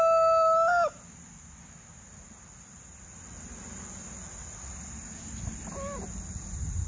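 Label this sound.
rooster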